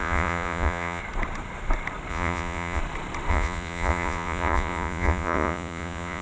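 Footsteps of a person walking with a chest-mounted camera: soft thuds about twice a second with clicks and rattles of the camera and carried gear, and a sharper knock near the end.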